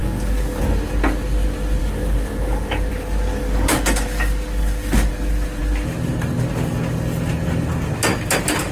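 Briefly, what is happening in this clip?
Knocks, thumps and scrapes of a cook handling soba flour: sacks shifted on a wooden shelf, and a bowl scooping flour from a bin into a wooden tray.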